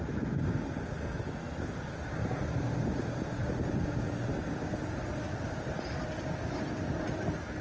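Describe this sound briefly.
Farm tractors' diesel engines running under load while pulling tillage cultivators through the soil.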